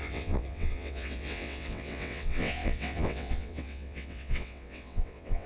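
Underwater camera lowered through an ice hole: a steady low hum and faint hiss, broken by about a dozen irregular dull knocks.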